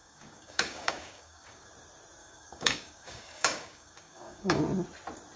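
Metal spoon stirring a wet grated potato and egg mixture in a ceramic plate, clinking against the plate a few times with sharp, spaced-out clicks.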